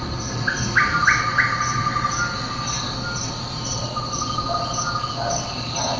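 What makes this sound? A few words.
crickets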